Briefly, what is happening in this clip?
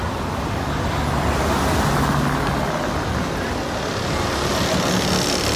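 Town-centre street traffic.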